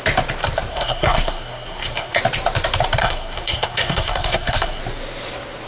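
Typing on a computer keyboard: three short runs of key clicks with brief pauses between them, a short word typed into each of three places.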